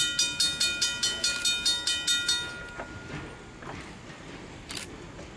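A bell ringing rapidly, about five strokes a second, which stops about two and a half seconds in. A train rumbles low underneath, with a single short click near the end.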